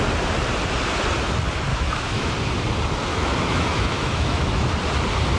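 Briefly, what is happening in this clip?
Small waves breaking and washing up over sand at the water's edge, with wind rumbling on the microphone.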